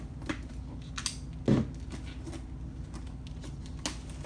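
Hands working at a Blu-ray box set's case to open it: fingernails clicking and picking at the seal, with a sharp knock about one and a half seconds in.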